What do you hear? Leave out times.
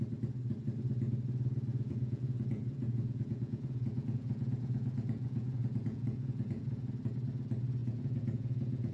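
Modified 200cc single-cylinder four-stroke underbone motorcycle engine running steadily on a stand, its pitch holding level without big revs.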